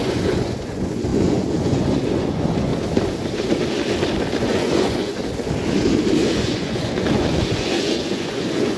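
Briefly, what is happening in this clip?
Wind buffeting the microphone during a downhill ski run.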